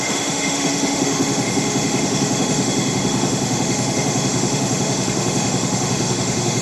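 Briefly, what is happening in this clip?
Metal lathe running steadily as a cutting tool turns the rim of a cast final drive centre for a model traction engine, a continuous machine sound with several steady tones.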